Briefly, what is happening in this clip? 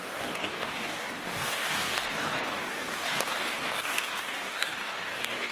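Ice hockey skates scraping and gliding on the rink, with frequent sharp clacks of sticks hitting the ice.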